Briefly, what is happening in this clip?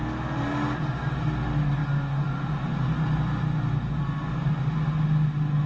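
V8 engine of a 1984 Chevrolet Camaro race car, heard from inside the cockpit, running hard under acceleration.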